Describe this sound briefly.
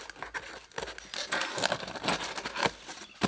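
Scissors slicing through packing tape along a cardboard box's seam, with crackling tape and scraping cardboard.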